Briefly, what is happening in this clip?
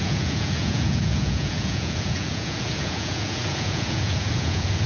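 Steady rain in a thunderstorm.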